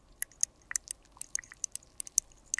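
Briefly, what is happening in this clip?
Close-up handling sounds of cosmetics repair work.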